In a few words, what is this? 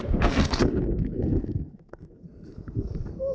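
water splashing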